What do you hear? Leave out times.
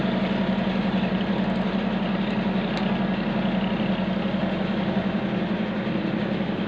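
An engine idling steadily, an even low hum that does not change.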